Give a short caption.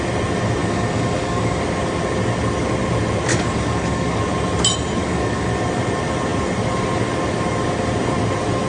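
TCM Baler metal-chip briquetting press running, its hydraulic power unit giving a steady hum and whine.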